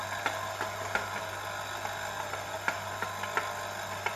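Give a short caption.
Braun electric citrus juicer running with an orange half pressed onto its spinning reamer: a steady motor hum with fine ticking.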